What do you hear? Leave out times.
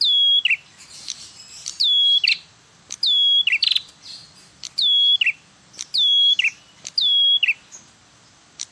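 Recorded lure call of an ashy tailorbird (prenjak kepala merah). A sharp 'tirr' note repeats over and over, each one dropping steeply in pitch.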